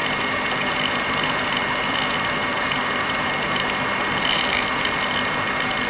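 Tiny electric motor and gear train of a 1:76-scale radio-control model truck running, a steady thin whine, briefly a little louder a little past halfway.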